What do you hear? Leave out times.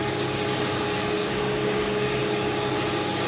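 Metal lathe running while turning a metal shaft with a tipped insert tool: a steady motor hum with a faint high whine that comes and goes.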